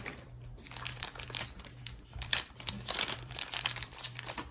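Thin clear plastic bag crinkling and rustling in the hands as small jewelry pieces are worked out of it, in irregular crackly bursts.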